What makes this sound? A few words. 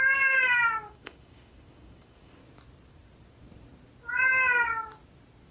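cat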